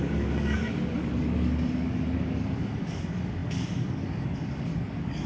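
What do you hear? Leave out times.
City street traffic: a heavy vehicle's engine running low and steady.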